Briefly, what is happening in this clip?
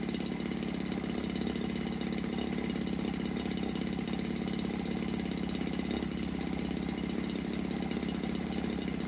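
CRRC 40cc two-stroke petrol model-aircraft engine running steadily at high speed, turning a wooden propeller.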